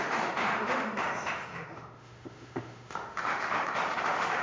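Applause from a small group, dying away about two seconds in, then starting up again suddenly a second and a half later.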